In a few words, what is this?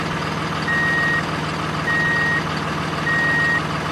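reversing alarm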